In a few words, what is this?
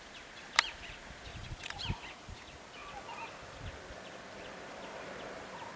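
bird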